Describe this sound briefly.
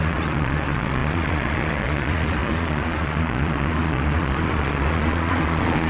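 Steady city road traffic: a constant low rumble of cars, swelling and easing as vehicles pass.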